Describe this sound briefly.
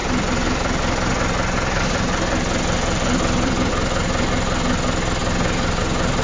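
An engine idling steadily.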